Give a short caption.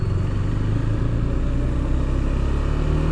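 KTM 390's single-cylinder engine running at low speed on the move, under a steady hiss of wind and road noise.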